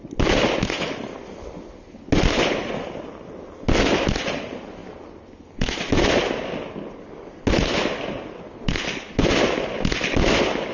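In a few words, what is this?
fireworks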